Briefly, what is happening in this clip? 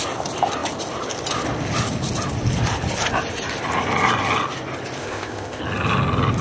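A pit bull and a Newfoundland playing tug of war, panting and growling.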